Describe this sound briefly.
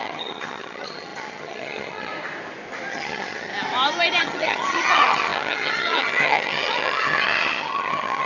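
Gym ambience during a high school basketball game.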